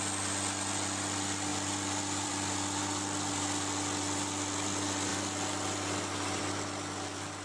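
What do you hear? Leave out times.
Tractor and New Holland 790 pull-type forage harvester running steadily while chopping standing corn and blowing it into a forage wagon: a constant machine drone with a steady hum under a broad rushing noise.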